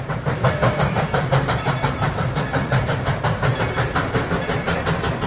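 Dollywood Express coal-fired steam locomotive working past on its line, with a loud, fast, even rhythm of beats, about five or six a second, over a low rumble.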